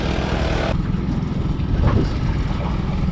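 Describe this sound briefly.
Outboard motor idling with a steady low rumble.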